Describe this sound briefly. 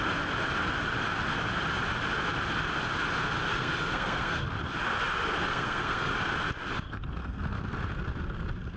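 Loud, steady rush of freefall wind buffeting the microphone during a skydive.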